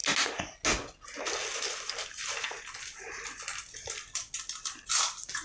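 A plastic water bottle is handled and set down with a knock about half a second in. Then potato chips are handled and crunched, a low rustling with many small crackles.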